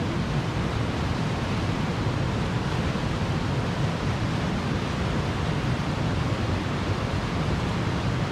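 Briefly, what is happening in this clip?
Fast mountain river rushing over boulders in white-water rapids: a loud, steady roar of water.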